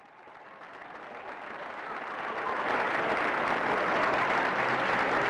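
Applause: many hands clapping, fading in from silence and swelling over about three seconds, then holding steady and loud.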